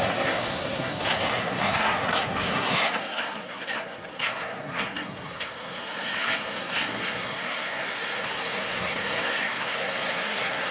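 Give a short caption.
John Deere 9620R tractor's Cummins QSX15 six-cylinder diesel running under load as it pulls an anhydrous ammonia toolbar, with irregular rattles from the implement.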